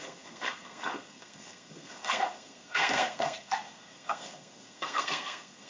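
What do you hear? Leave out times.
Fleece fabric being cut and handled on a cutting mat: scattered short rustles and light knocks from the fabric, a rotary cutter and a ruler.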